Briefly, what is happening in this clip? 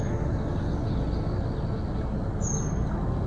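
Steady low rumbling outdoor background noise at an even level.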